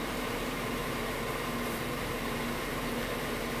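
Steady, even machine hum with a faint hiss and a faint constant tone, without any distinct events.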